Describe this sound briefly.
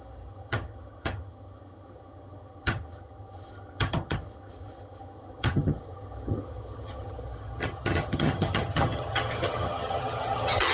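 Scattered light knocks and clicks of someone walking through a house with a handheld phone, over a steady low hum.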